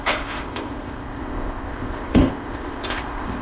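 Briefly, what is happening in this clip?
Kitchen handling sounds: rustling and a few knocks.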